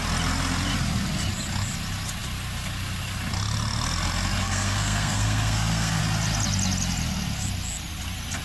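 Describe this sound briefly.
Kubota tractor's diesel engine running steadily under load as it pulls a disc plough through dry ground.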